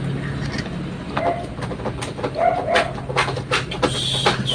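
A knife clicking and scraping against oyster shells as an oyster is pried open by hand, with shells knocking together; a few short bird calls sound in the background.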